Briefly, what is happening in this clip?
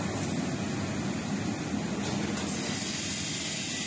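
Steady machinery noise from an automatic glass cutting line with suction-cup side loaders running.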